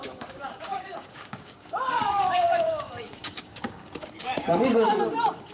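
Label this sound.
basketball game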